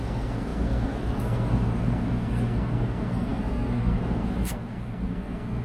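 Steady low mechanical rumble with wind buffeting the microphone, and a single sharp click about four and a half seconds in.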